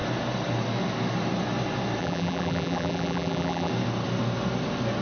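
Steady drone of running machinery: a low hum under an even, fan-like rushing noise.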